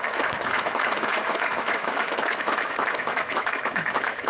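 Crowd applauding: many hands clapping at once, with a few sharper single claps close to the microphone in the first second. The applause thins out near the end.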